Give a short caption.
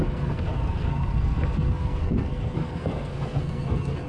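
Wind buffeting the microphone, with choppy water slapping against the boat hull, a steady hum underneath and scattered small clicks.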